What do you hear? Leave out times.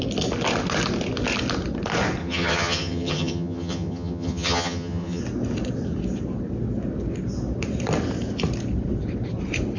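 Small hard-plastic toy figures being picked up and set down, clicking and tapping against each other and a stone countertop in irregular light clicks.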